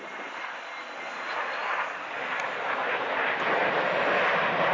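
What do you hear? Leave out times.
Jet engines of a rear-engined twin-jet airliner, a Delta Boeing 717, running at power as it rolls down the runway.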